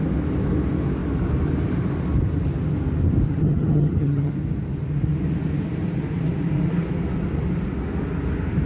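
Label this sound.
traffic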